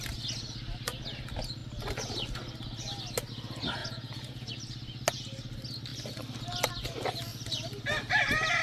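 A rooster crows once near the end, one long call, over small birds chirping and a few faint clicks.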